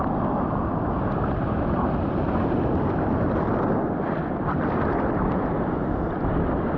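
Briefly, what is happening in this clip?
Sea water sloshing and splashing around a water-level action camera as a bodyboarder paddles, with wind buffeting the microphone; a steady, even rushing noise throughout.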